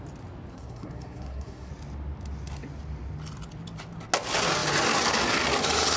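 Skateboard on a concrete ledge and asphalt: low steady rumble with a few faint clicks, then a sharp clack about four seconds in, then the loud rush of the wheels rolling over rough asphalt.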